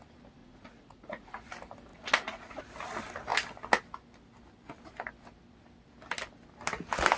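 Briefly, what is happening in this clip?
Scattered rustling and crinkling of a canvas tote bag and the plastic snack packets inside it as a cat roots around with its head in the bag.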